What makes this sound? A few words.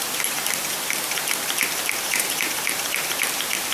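pump bottle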